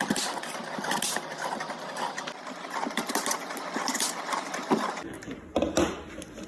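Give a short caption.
A knife cutting a potato on a glass cutting board, with irregular sharp clicks and taps as the blade strikes the glass.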